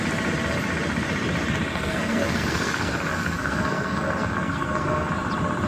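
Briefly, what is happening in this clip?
Steady outdoor background noise.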